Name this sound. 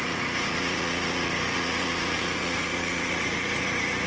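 machine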